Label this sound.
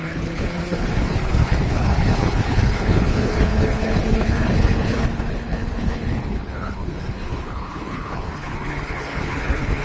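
kart engine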